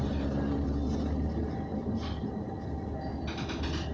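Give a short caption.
A CAF Urbos 3 tram running on street track, heard from inside the car.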